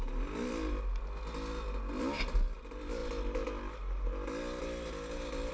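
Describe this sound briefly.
Dirt bike engine revving up and down through the throttle as it is ridden along a rough trail, under heavy wind rumble on a helmet-mounted microphone.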